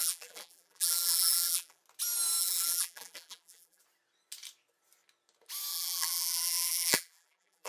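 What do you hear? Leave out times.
Cordless drill-driver running in a series of short trigger bursts, driving screws into a wooden frame and drilling holes in a wooden board, its motor whine rising and falling in pitch with each burst.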